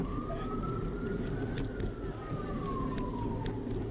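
An emergency vehicle's siren wailing, rising slowly in pitch and then falling back, with the next rise starting near the end. It sounds over steady low street noise with a few sharp clicks.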